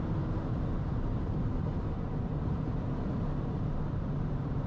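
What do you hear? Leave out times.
Mini JCW GP (R53) supercharged 1.6-litre four-cylinder pulling at autobahn speed under steady road and wind noise. Engine pitch holds steady for about half the time.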